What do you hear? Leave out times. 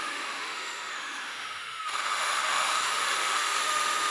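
Irregular clicks and metal knocks.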